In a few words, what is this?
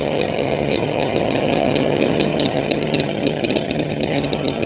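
dirt bike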